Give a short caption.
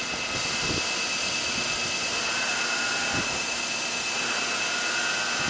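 Atrump CNC vertical machining center running, a steady machine whine and hum with several fixed tones.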